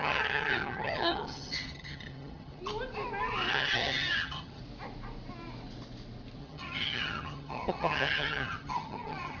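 Newborn baby crying in three high, wavering bursts with short pauses between, each cry a few seconds long.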